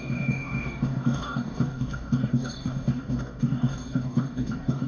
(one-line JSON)
{"title": "Hessenplatz, Linz, Österreich - antifaschistische Kundgebung gegen den burschenbundball", "date": "2015-01-10 19:30:00", "description": "antifaschistische kundgebung gegen den burschenbundball am hessenplatz", "latitude": "48.30", "longitude": "14.29", "altitude": "264", "timezone": "Europe/Vienna"}